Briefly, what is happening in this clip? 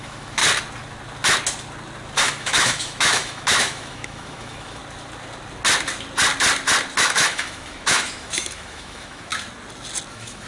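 Airsoft gun firing close by: sharp single cracks, mostly in quick strings of several shots with short pauses between the strings.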